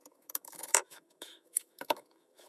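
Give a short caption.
Irregular small clicks, taps and scrapes of hand work on small parts.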